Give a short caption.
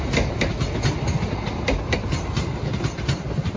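Class 170 Turbostar diesel multiple unit 170201 running past and away, its wheels clicking over the rail joints above a steady low running noise.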